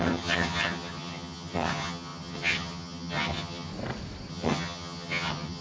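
A few irregular knocks and scuffs at uneven intervals, the loudest cluster in the first half-second, over a low background.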